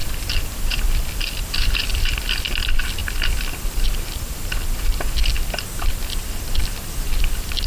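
Wind buffeting an action camera's microphone, a steady low rumble that rises and falls, with scattered crackling clicks over it.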